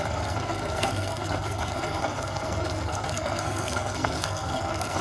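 Sliced peppers and onions simmering and sizzling in a stainless steel pan, a faint, steady bubbling over a low hum.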